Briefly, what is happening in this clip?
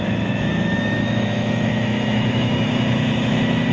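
SH-3H Sea King helicopter hovering: steady rotor and turbine noise with a low hum.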